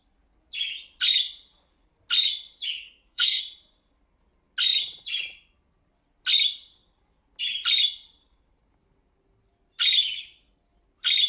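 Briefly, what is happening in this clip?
Budgerigars calling.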